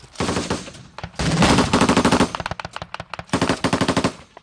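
Automatic gunfire in three rapid bursts. A short burst comes near the start, a longer, louder one about one and a half seconds in, and a third shortly before the end.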